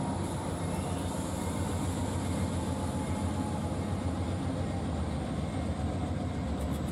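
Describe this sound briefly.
Freight train with Norfolk Southern diesel locomotives rolling past a grade crossing: a loud, steady rumble of engines and wheels on rail, with a thin, steady high-pitched squeal above it.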